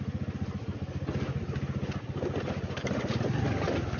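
Small scooter engine running under way with a fast, even pulse. From about a second in it is joined by clicks and rattles.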